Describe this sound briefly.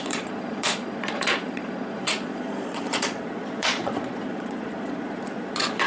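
Plastic Lego bricks clicking and clattering as they are handled on a table and pressed together: about a dozen sharp, irregular clicks over a steady low hum.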